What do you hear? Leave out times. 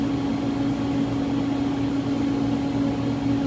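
Haas CNC lathe standing idle with its spindle stopped: a steady low hum with an even hiss behind it.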